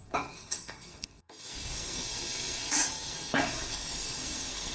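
A few light knocks, then a gas stove burner hissing steadily under a steel pot of water being heated to the boil, with two sharp clicks about half a second apart.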